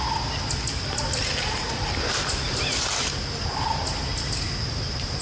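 Outdoor ambience: a steady high hum with a few faint short animal calls spread through it, and light scattered ticks.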